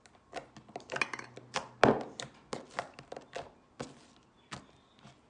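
Homemade glue slime being squeezed and pressed between fingers, making a run of sharp clicks and pops, the loudest about two seconds in.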